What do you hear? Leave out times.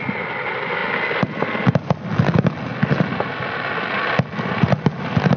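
Fireworks finale: aerial shells bursting in rapid, irregular bangs, with several long whistles that each fall slightly in pitch.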